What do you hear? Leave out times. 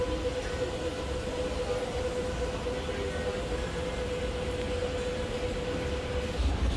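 Light-rail tram passing along street track.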